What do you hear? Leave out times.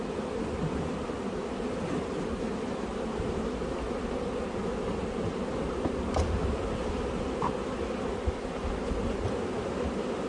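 Honeybees buzzing steadily around an opened hive.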